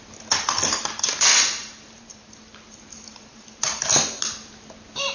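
Chunky plastic alphabet letter pieces clattering against each other and a plastic tub as a toddler rummages through them: two bouts of rattling clicks, about half a second in and again about three and a half seconds in.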